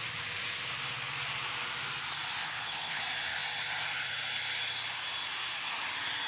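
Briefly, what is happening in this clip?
Handheld car vacuum cleaner modified into a blower, running steadily: a thin motor whine over the rush of air from its nozzle. Its intake filter sponge has been removed so air goes straight through.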